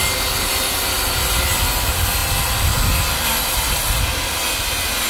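Handheld power saw cutting through a wooden block, running at a steady pitch and stopping abruptly at the end.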